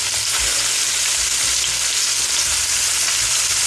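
Two ribeye steaks searing in foaming butter in a hot cast iron skillet: a steady sizzle with a couple of small pops.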